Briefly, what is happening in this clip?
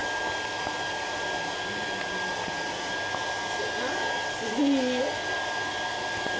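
Handheld hair dryer running steadily: a constant rush of air with a steady high motor whine over it.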